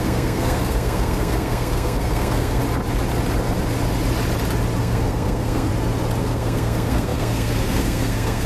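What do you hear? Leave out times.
Steady engine hum with road and wind noise, heard from inside a moving vehicle at cruising speed.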